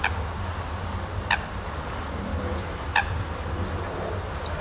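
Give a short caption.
Wild birds calling.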